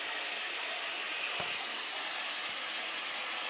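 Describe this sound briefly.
Steady rushing hiss of blown air from a small electric blower. Its higher hiss swells and fades a few times, with a few soft knocks underneath.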